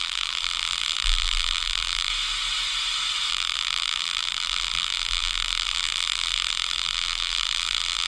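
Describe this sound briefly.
Miniature 7¼-inch gauge steam locomotive standing with steam hissing steadily, with a few brief low rumbles underneath.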